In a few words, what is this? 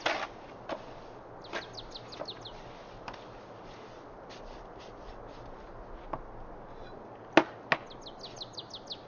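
knocking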